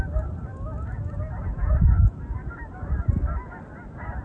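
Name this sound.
geese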